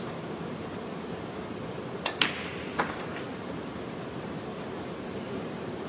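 Snooker shot: the cue tip striking the cue ball, then balls clicking together, heard as a few sharp clicks a little over two seconds in and a second smaller group about a second later as the pink is potted. A steady low hush of the quiet arena runs under it.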